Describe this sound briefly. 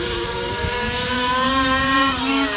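Two 1/5-scale petrol RC trucks with 29cc and 32cc two-stroke engines racing, revving up and down in overlapping, rising and falling whines as they accelerate and brake around a dirt track.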